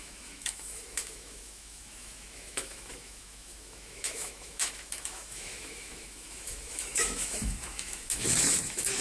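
Scattered light clicks and taps as the plastic parts of a TV screen protector are handled, then rustling and crinkling from about six and a half seconds in, growing louder near the end.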